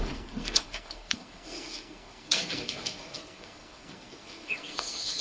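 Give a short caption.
Young chickens pecking and drinking at a plastic bottle-drinker dish: faint scattered taps and soft rustles.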